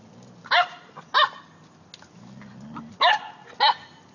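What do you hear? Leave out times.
Puppy barking at a larger dog in play: four short, high-pitched barks in two pairs.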